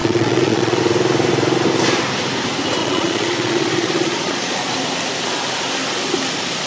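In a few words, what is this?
engine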